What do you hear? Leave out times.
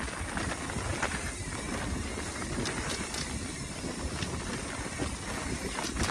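Mountain bike riding fast down a dirt singletrack, heard from a handlebar-mounted camera: steady tyre and wind noise with frequent rattles and knocks from the bike over the rough ground.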